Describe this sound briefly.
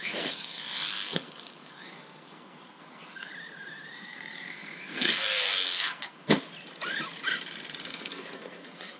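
Redcat Landslide XTE electric RC monster truck's brushless motor whining, rising in pitch as it accelerates in bursts, with several sharp knocks from the truck hitting the ground.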